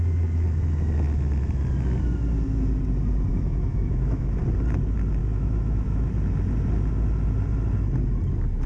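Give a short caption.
2008 Kawasaki Z750's inline-four engine heard from an onboard camera while riding.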